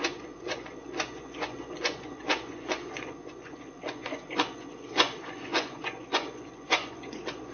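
A person quietly chewing stir-fried greens, with small sharp mouth clicks at a fairly even pace of about two a second.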